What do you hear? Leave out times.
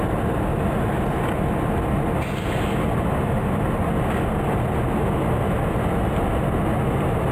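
Steady, loud rail-yard noise of diesel locomotives and a small yellow track vehicle running around a locomotive shop turntable.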